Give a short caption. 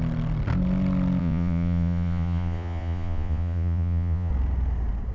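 Honda Africa Twin Adventure Sports motorcycle's 1084 cc parallel-twin engine slowing down from highway speed.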